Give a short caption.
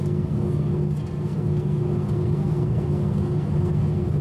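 Steady low drone inside the cabin of a British Airways Airbus A320-232 as it is pushed back from the gate, with a constant hum and no sudden events.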